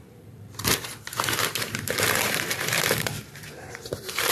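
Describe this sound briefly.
Foil-lined plastic snack packet crinkling as it is handled and tipped to pour snack sticks onto a plastic plate.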